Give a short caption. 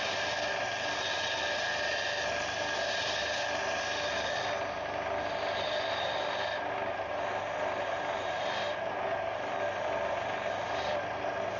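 Wood lathe running with a steady hum while a hand-held turning chisel cuts the spinning wooden blank, a continuous scraping hiss.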